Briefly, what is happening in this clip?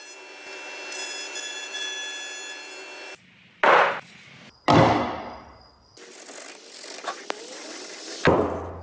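A montage of workshop sounds with abrupt cuts: sharp wooden knocks from handling pine blocks, and a dovetail bit running and cutting through a pine block with a steady whine.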